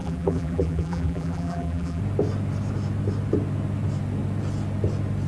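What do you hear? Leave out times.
Marker pen writing on a whiteboard.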